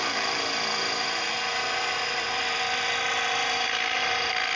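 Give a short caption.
Align T-Rex 600 radio-controlled helicopter in flight.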